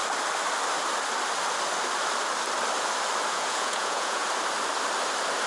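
Mountain stream running over a rocky riffle: a steady rush of water.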